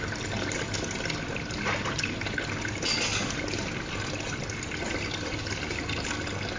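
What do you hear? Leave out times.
Aquarium filter running, with a steady trickle of water and a faint hum, broken by a few short sharp clicks.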